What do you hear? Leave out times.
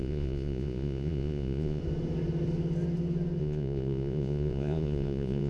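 The Boeing 737-800's CFM56-7B turbofan engines, heard from inside the cabin while the plane taxis: a steady drone with two hums over a low rumble.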